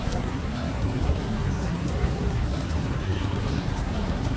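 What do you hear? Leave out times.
Water trickling and dripping off a roof gutter, a steady running-water sound.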